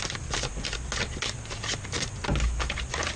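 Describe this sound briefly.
A tarot deck being shuffled by hand: a quick run of soft card clicks and slaps.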